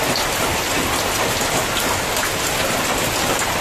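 Steady rain: an even hiss with scattered drop ticks.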